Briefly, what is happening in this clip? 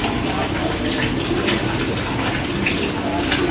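Water running or trickling steadily, with scattered small drips and a steady low hum underneath.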